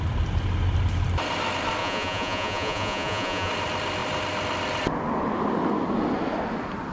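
Low wind rumble on the microphone. Then, about one and a half seconds in, the steady hum of idling fire engines, with several fixed tones. From about four and a half seconds in comes the even, noisy sound of a distant helicopter's rotor.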